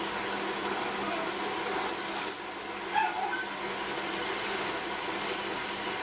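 Potter's wheel spinning with a steady low hum, while wet clay is squeezed up into a cone during centering. A brief high chirp sounds once about two and a half seconds in.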